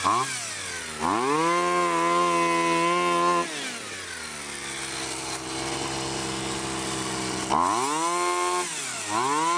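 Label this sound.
pole saw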